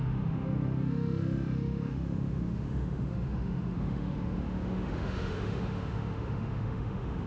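Motorcycle engine running amid road traffic, a steady low engine sound that grows louder for a couple of seconds about half a second in.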